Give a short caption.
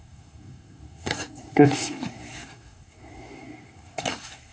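Magic.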